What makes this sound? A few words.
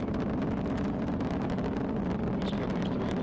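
rocket launch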